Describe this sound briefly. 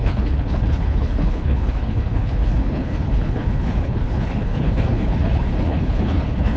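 CSX freight train's boxcars and covered hopper cars rolling past close by: a steady heavy rumble of steel wheels on rail.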